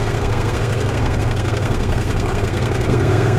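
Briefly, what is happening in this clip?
BMW C 650 GT maxi-scooter's parallel-twin engine idling steadily while stopped.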